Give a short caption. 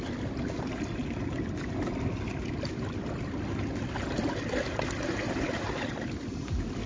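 Small waves washing and splashing against shoreline rocks, a steady rush of water with small splashes.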